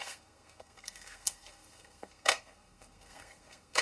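Fast Fuse adhesive applicator being run over cardstock, giving a few sharp clicks with faint rustling of card between them. The loudest click comes about halfway through.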